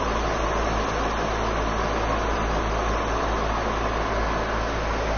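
Steady drone of a spray booth's exhaust fan, with the hiss of an airbrush spraying paint on top that stops about three and a half seconds in.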